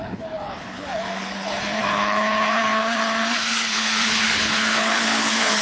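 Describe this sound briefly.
Racing touring car engines at full throttle, working up through the gears with a step in pitch at each shift. There are three loud runs.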